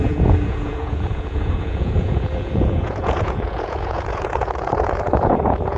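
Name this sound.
wind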